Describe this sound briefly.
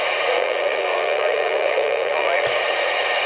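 Realistic TRC-433 CB base station receiving skip: steady static with faint, garbled voices of distant stations.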